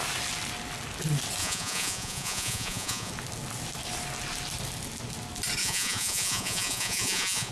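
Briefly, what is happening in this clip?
Egg sizzling on a hot steel teppanyaki griddle, with a metal spatula scraping and tapping on the steel.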